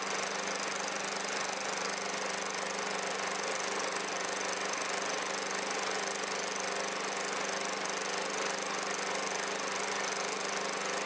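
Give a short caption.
Small engine running steadily under load, driving a generator that feeds about 350 watts into a resistor load.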